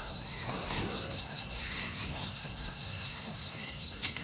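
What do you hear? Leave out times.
Crickets chirping in a steady, rapid, even pulse.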